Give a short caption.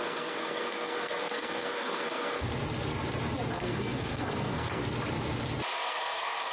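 Hot oil sizzling in a nonstick frying pan as scallions, ginger and garlic are stir-fried with a wooden spatula, with light clicks of the spatula on the pan.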